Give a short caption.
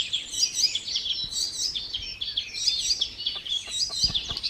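Chorus of many birds chirping and singing together in woodland.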